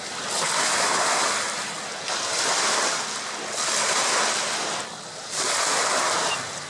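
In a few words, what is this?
waves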